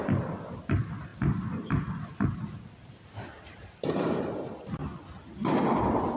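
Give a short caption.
Tennis balls bouncing and scattered thuds in an indoor tennis hall.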